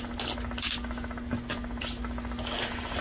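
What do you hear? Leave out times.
Plastic jar of glitter being handled: its lid closing and the jar set down on a table, heard as a few sharp clicks and knocks.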